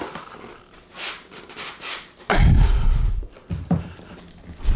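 Cardboard packaging being handled: rustling and scraping as a boxed speaker is turned over and pulled open, with heavy low thumps of the box knocking about halfway through and again near the end.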